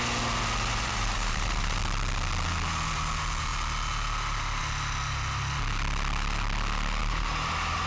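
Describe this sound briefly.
Sport motorcycle at track speed, heard from a camera mounted low on the bike: heavy wind rush over the engine.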